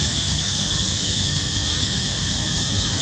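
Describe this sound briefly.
Steady high insect chorus over a low rumble.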